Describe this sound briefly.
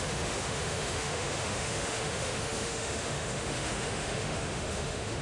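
Autorack freight cars of a passing freight train rolling by at steady speed, a continuous rumble and rush of steel wheels on rail.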